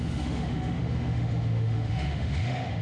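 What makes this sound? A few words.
truck engine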